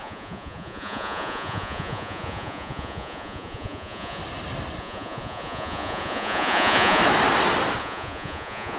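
Steady wind and sea-water noise, with a louder rush about six and a half seconds in that dies away a second later.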